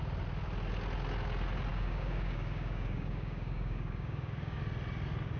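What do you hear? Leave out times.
Motorbike riding along a street.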